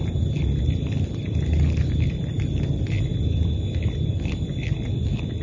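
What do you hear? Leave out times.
Creekside ambience: a steady high-pitched whine over a low rumble.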